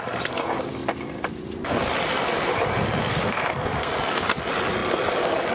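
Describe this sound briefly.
Skateboard wheels rolling over concrete, with frequent sharp clacks and knocks of the board.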